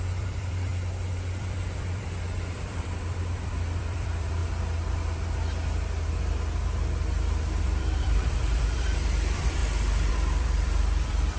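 Truck engine running with a steady low drone heard inside the cab while driving, over an even hiss of tyres on the rain-soaked road that grows a little louder in the second half.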